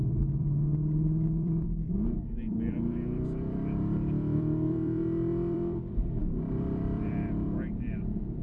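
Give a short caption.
V8 Aston Martin Vantage engine heard from inside the cabin, pulling hard on track. The engine note climbs.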